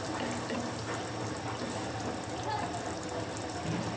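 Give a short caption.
Rohu fish curry simmering and sizzling in a pan while a wooden spatula stirs and turns the fish pieces, with a few light knocks of the spatula against the pan.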